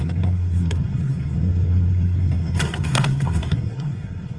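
Steady low hum of a running engine, with a cluster of clicks and rattles about three seconds in as a landing net holding a fish is lifted out of the sea.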